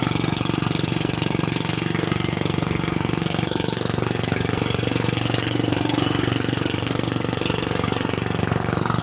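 Boat engine running steadily, with a gentle rise and fall in pitch about halfway through.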